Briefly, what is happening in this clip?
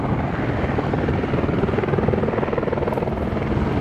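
Eurocopter AS350BA Écureuil (AStar) helicopter flying close by, with its single Turbomeca Arriel turboshaft running.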